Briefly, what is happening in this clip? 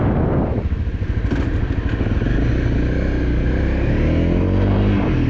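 Single-cylinder four-stroke Honda CRF250 dirt bike engine under way, revving up and easing off over and over as it is ridden.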